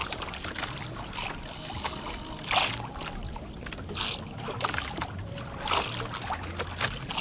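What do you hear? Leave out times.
Outrigger fishing boat at sea: a steady low engine hum, with frequent short splashes of water against the hull.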